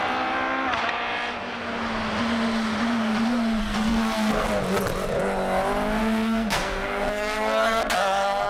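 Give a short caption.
Renault Clio hill-climb car's engine revving hard as it accelerates up the course, its pitch climbing through each gear and dropping at every shift. There is a few sharp cracks between shifts.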